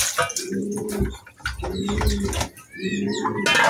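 Water splashing at a kitchen sink as fish are rinsed, with small knocks of a metal pot and a basin, then a loud clatter of the metal pot about three and a half seconds in. Birds chirp in the background near the end.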